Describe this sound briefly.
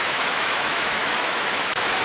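Steady rain falling, an even hiss with no separate drops or thunder standing out.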